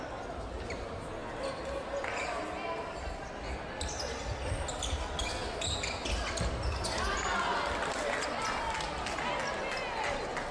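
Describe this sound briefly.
Cloth dodgeballs thudding on a wooden sports-hall floor and off players during rally play, with players shouting and calling in a large echoing hall.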